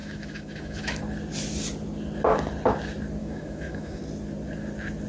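Sea salt shaker being shaken and knocked over a frying pan, the salt sticking and hard to get out, with two sharp knocks in quick succession about halfway through. A faint steady hum runs underneath.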